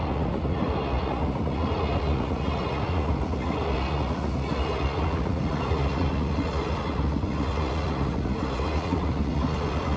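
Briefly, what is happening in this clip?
JR Freight EF210 electric locomotive and its train of rail-carrying Chiki flatcars passing at close range.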